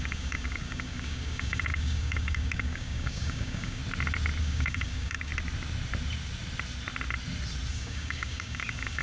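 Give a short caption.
Boat engine running steadily with a strong low rumble, with irregular clicks and crackles on top.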